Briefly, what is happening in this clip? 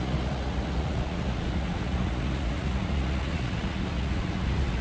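Steady outdoor city-park ambience: an even low rumble of distant city traffic mixed with wind.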